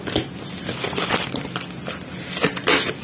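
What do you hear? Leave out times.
A deck of cards being handled.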